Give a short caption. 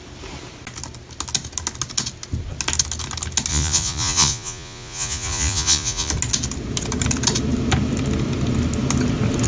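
Fast typing on a tablet's thin folio keyboard cover.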